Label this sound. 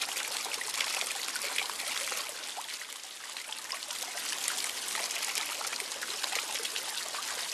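running water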